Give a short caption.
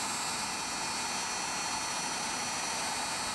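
Handheld heat gun running, a steady rush of blown hot air with a faint fan whine, aimed at plastic drop cloth to shrink it onto a skeleton's arm.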